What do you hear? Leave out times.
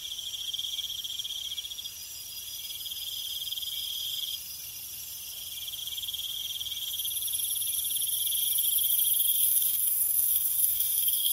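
Insects trilling in steady, high, pulsing choruses.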